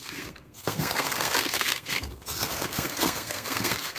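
Hands rummaging through a cardboard shipping box and its packing material: crinkling and rustling with small crackles, dropping briefly about half a second in.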